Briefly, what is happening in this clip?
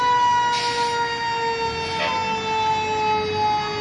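Fire truck siren winding down slowly in one long falling tone, the slow coast-down typical of a mechanical siren.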